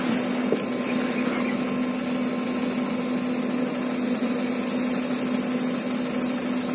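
Steady, high-pitched, unbroken drone of insects, with a low steady hum underneath.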